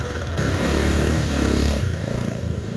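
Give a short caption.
Bajaj Pulsar 150's single-cylinder engine being revved in a few blips.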